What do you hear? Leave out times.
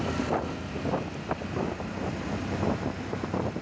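Road noise heard from inside a moving vehicle in city traffic.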